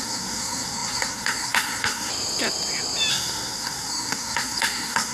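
Hammer tapping wooden mushroom plug-spawn dowels into drilled holes in a log: sharp taps in two quick runs, a few about a second in and several more near the end. A steady, high insect chorus carries on underneath.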